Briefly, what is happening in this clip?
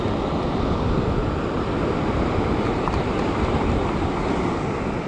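Ocean surf washing over a rock ledge, with wind on the microphone: a steady rush with no break.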